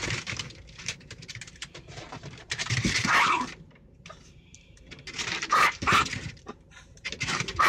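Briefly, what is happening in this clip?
Small dog barking in short, irregular outbursts at the moving windshield wipers, some louder clusters late on.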